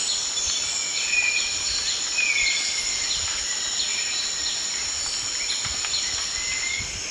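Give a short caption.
Forest ambience: a steady high-pitched drone of insects with birds chirping now and then.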